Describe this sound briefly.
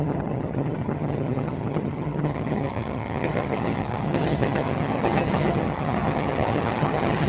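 Mumbai suburban local electric train running at speed, heard from aboard: a continuous rumble and rush of air, with the clickety-clack of the wheels over rail joints and points.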